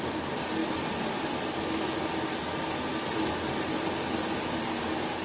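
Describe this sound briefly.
Steady, loud machine noise of crematory equipment running, with a constant hum.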